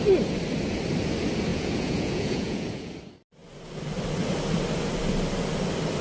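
Steady rush of river water pouring through a barrage's sluice gates. The sound drops out for a moment just past halfway, then resumes unchanged.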